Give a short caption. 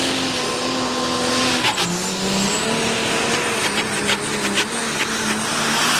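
Turbocharged diesel engine of a Pro Stock pulling tractor running flat out under load on a pull, with a high, steady turbo whistle over the engine note.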